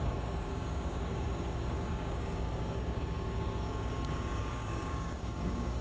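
Swisher Mark V surface grinder's grinding spindle still running with the rest of the machine shut off: a steady, quiet hum with a low rumble underneath.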